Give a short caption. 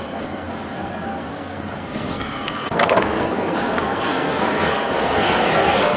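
Steady low hum and rush of a large container ship's engines and machinery passing, with a few faint steady tones.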